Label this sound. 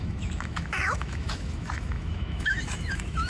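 puppy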